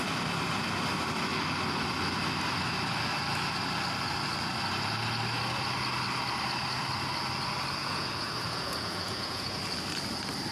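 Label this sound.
vehicle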